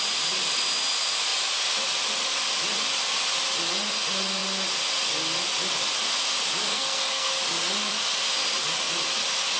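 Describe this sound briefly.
Craftsman 2 hp router on a CNC machine, spinning a 1/16-inch tapered ball-nose bit and running steadily as it carves lettering into a cedar fence picket. Short rising and falling lower tones come and go underneath as the machine moves the bit.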